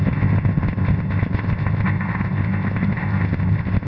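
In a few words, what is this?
quad bike engine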